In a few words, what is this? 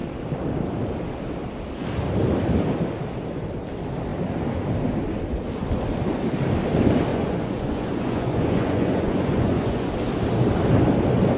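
wind and waves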